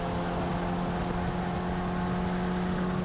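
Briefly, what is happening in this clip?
Outboard motor driving a bass boat at speed, running steadily with a whine whose pitch climbs in a few steps.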